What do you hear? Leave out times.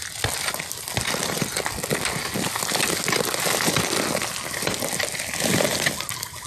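A short-handled digging tool chopping into soil.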